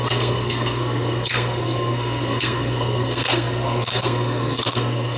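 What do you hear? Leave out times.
Close-miked eating sounds of a person chewing mouthfuls of rice and sautéed bitter gourd with egg, eaten by hand.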